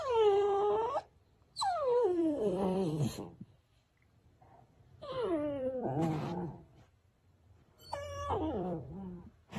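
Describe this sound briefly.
Puppy making whiny stretching-yawn vocalisations.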